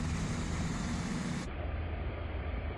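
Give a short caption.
Steady low outdoor rumble and hiss with no distinct events.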